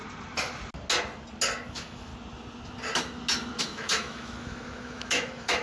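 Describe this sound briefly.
Irregular hammer blows on steel formwork and pipe props, sharp metallic knocks coming in small clusters.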